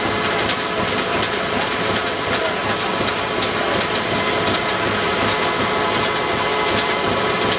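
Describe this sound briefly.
Ajuria threshing machine running under a belt drive from a Fordson Major tractor, threshing the straw being fed into it: a loud, steady mechanical clatter and whir with several steady humming tones.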